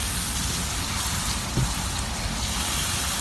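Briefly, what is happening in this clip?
Onion, ginger-garlic and spice masala with a splash of added water sizzling steadily in a nonstick frying pan while a silicone slotted spatula stirs it. There are a few faint clicks.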